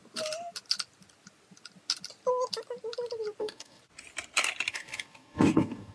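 Makeup palettes, compacts and brushes being handled: scattered light clicks and taps. There is a short hum-like tone about two and a half seconds in, a brief hiss around four and a half seconds, and a single loud knock just before six seconds.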